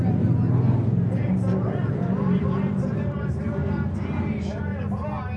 Recorded at the Joe Shear Classic an ARCA Midwest Tour Super Late Model Race at Madison International Speedway. This starts just prior to driver introductions and goes through the driver introductions, the command to start engines, the 200 lap race and the victory lane interview with the winner.